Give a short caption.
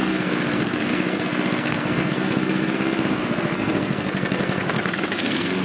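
Mountfield Emperor rotary mower's Briggs & Stratton petrol engine running steadily.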